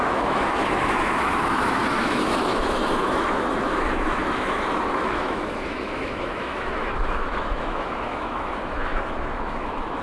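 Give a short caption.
Road traffic passing: a steady hum of vehicles.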